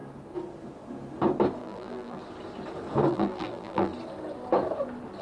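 Plastic food container knocking and clattering against a stainless steel sink while being washed by hand: a close pair of sharp knocks about one and a half seconds in, then a few more in the second half, with the tap running in the later part.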